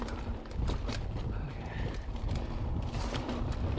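Mountain bike rolling down a dirt trail: wind buffeting the microphone as a constant low rumble, with frequent clicks and rattles from the bike over the rough ground.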